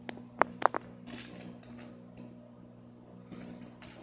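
Four short, light clicks in the first second, then quiet room tone with a faint steady hum.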